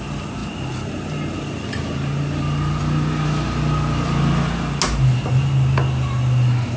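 A low motor hum with a few pitched tones that swells over several seconds and shifts pitch about four and a half seconds in, with a sharp knock at that moment.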